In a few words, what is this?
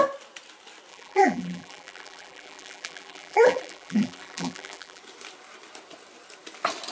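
barks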